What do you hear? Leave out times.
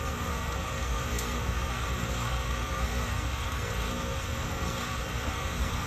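Outdoor heat pump unit in its defrost cycle: the compressor hums steadily, a low drone with several even tones, level and unbroken throughout.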